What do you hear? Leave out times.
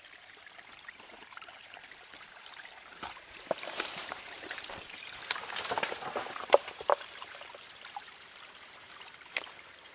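A small forest stream trickling over rocks and twigs, faint and steady.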